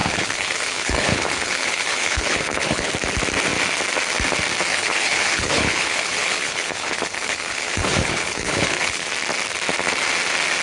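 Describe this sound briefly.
Two Grucci Crackling Crossettes 200-gram fireworks cakes firing together: repeated launch thumps under a dense, continuous crackle from the splitting stars.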